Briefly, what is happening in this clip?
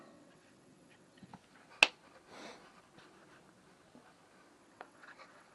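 Hands working at the motorcycle with tools and parts.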